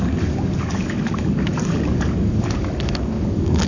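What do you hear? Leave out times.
Irregular light splashes and crackles of footsteps through shallow water and wet grass, over a steady low rumble.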